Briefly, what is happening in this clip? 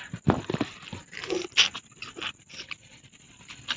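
Raw sugarcane being bitten and chewed close to the microphone: scattered short crunches and clicks, with small mouth noises between them.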